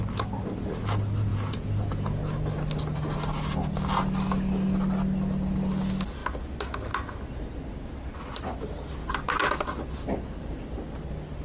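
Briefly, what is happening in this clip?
Small sharp clicks and taps of a ship's clock being reassembled by hand, its quartz movement and small fittings worked against the dial.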